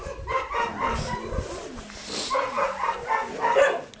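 Dog barking in a quick run of short, high yelps.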